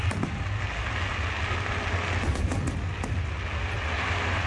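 Fireworks shells bursting in a string of sharp bangs, with a quick cluster about two and a half seconds in, over a steady low rumble.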